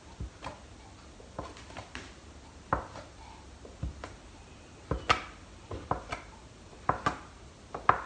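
Plastic dough scraper cutting a strip of youtiao dough into short pieces, knocking on the countertop with each press: light, sharp knocks, irregularly spaced and coming faster in the second half.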